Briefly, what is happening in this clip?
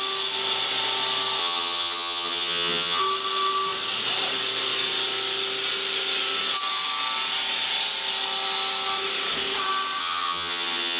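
Hydraulic press brake running under power: a steady pump whine over a constant hiss, with a higher tone that cuts in and out several times.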